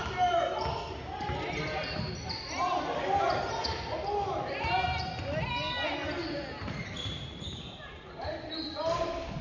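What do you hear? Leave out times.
A basketball being dribbled and bounced on a hardwood gym floor during play, the thuds echoing in the large hall, amid shouting voices of players and spectators.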